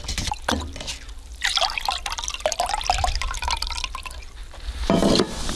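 Water dripping and trickling out of soaked rice as it drains in a metal mesh strainer, with quick little drips and a click about half a second in. A short louder noise comes near the end.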